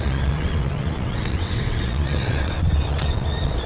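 Small birds chirping in quick, repeated high notes. There is a brief dull knock about three seconds in.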